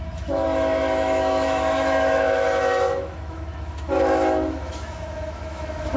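CSX freight locomotive's multi-chime air horn sounding the grade-crossing signal: a long blast, a short one, then the start of another long one, with the diesel locomotives rumbling steadily underneath as the train approaches and passes the crossing.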